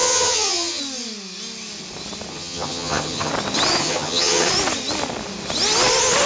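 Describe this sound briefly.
An FPV quadcopter's brushless motors and propellers whine at a steady pitch, heard from the drone's own camera.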